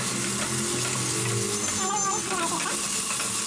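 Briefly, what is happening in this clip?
Sliced onions, garlic, green chilli, herbs and ginger paste sizzling in hot oil in a stainless steel pot as they are stirred. A spatula gives frequent small scrapes and clicks against the steel.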